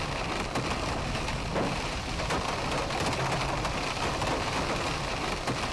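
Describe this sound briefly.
Strong rear-flank downdraft wind gusts blasting the microphone as a loud, steady rush.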